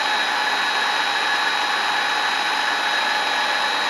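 Kent 2 HP Bridgeport-clone milling machine running steadily, its spindle motor on a variable frequency drive, giving a steady hum with a high whine.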